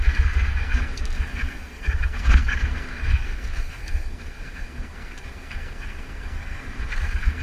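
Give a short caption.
Mountain bike rolling over loose rocky singletrack: tyres crunching on gravel.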